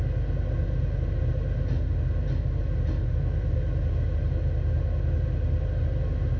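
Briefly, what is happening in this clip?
Belt sander running steadily, with a low rumble under a constant motor hum. A few faint clicks come and go over it.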